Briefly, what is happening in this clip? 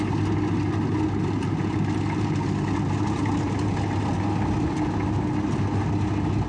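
Kubota DC60 combine harvester's diesel engine running steadily as it harvests rice, a loud, even drone with a deep hum.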